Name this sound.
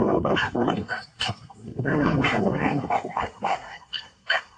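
dog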